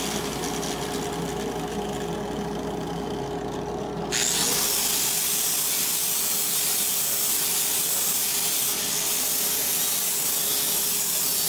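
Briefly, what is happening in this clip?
DeWalt corded angle grinder with a flap disc sanding weld spatter off a steel welding table: a steady motor whine under the hiss of the disc grinding on the steel.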